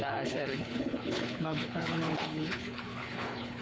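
Domestic pigeons cooing, a few low coos about halfway through.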